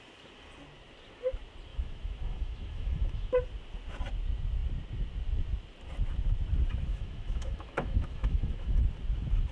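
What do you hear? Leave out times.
Scattered light plastic clicks and knocks as an engine cover is worked down into a car's engine bay, over a steady high insect drone.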